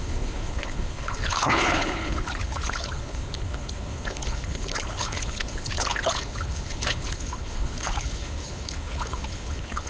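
Lake water splashing and lapping at a reedy shoreline. A larger splash comes about one and a half seconds in, then scattered small splashes and drips.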